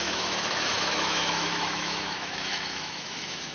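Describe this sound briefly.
Go-kart engines running on a track. One kart passes close by.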